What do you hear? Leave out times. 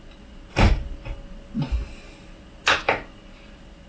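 Several sharp plastic clicks and knocks as a 1/4-inch hex-shank bit is fitted into a 3D-printed plastic nozzle torque wrench body.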